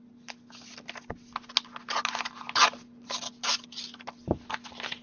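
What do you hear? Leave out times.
Paper envelope being slit open with a letter opener.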